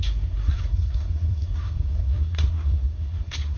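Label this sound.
chewing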